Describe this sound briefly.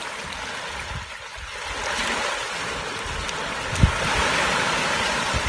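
Small waves washing up a gravel beach crowded with spawning capelin and draining back.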